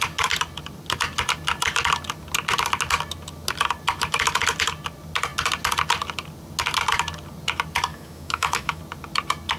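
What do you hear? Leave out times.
Typing on a Razer DeathStalker V2 Pro low-profile keyboard with linear red optical switches.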